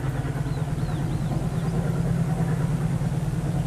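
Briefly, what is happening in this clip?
Distant diesel locomotives, which look like a pair of Alcos, running steadily as they approach under power, with an even low engine throb.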